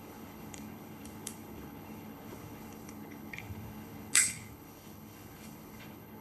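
Plastic tongues of a stroller's five-point harness being fitted into the central buckle: a few small clicks, then one sharp, loud click a little past halfway as a tongue snaps into the buckle.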